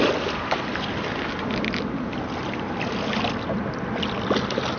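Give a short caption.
A large hooked drum thrashing at the water's surface beside a boat: irregular splashes, several of them close together, over a steady wash of water and wind noise.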